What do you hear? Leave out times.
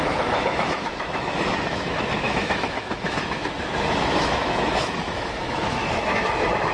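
Freight train of potash hopper wagons rolling past close by, the wheels clicking over the rail joints.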